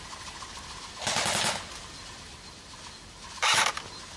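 Airsoft rifle firing two short rapid-fire bursts of clicking shots: one about a second in, and a shorter, louder one near the end.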